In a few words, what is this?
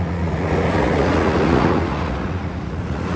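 waves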